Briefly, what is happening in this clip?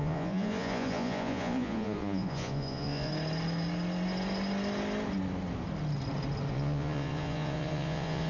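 Turbocharged Honda Civic D16Z6 engine running without its exhaust, so it is effectively straight-piped after the turbo: it revs up and drops back several times as the car accelerates through the gears. A high turbo whistle sits over the engine at times.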